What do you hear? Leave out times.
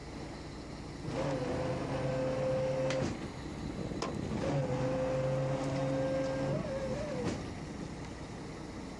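Fishing boat's engine running steadily with a low hum.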